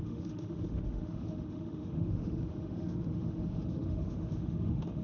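Steady car cabin noise while driving on a wet road: low engine and tyre rumble, with faint scattered ticks.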